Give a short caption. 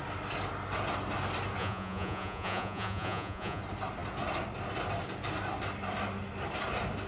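Volvo excavator's diesel engine running steadily while it tears into a wooden house, with repeated cracking and crunching of splintering timber and clattering debris.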